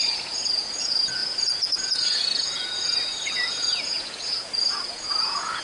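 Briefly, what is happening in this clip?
Bushveld ambience: a steady, pulsing, high-pitched insect chorus.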